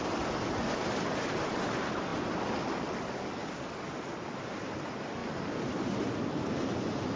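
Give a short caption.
Ocean surf.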